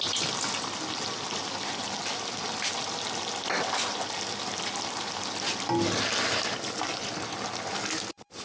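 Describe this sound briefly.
Chicken liver masala sizzling in hot oil in a wok.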